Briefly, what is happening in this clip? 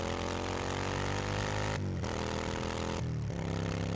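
Yamaha BT1100 Bulldog's air-cooled V-twin engine heard from on board the moving motorcycle, running at a steady cruise.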